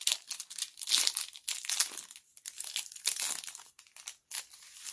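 Foil booster-pack wrapper crinkling and rustling in a run of irregular crackles as the pack is handled and the stack of Pokémon cards is pulled out of it.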